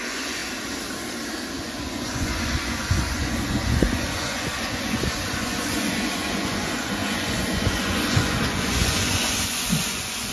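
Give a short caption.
GWR Castle-class steam locomotive 4079 'Pendennis Castle' hissing steadily as steam escapes at its front end by the cylinders.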